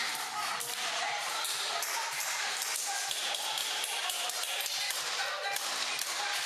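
Airsoft guns firing during a game, a dense, irregular run of sharp snaps and clicks from shots and BBs striking the wooden and plywood barriers.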